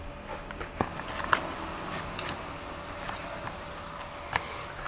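Scattered light taps and clicks of food being handled by hand on a plastic plate, over a faint steady hum.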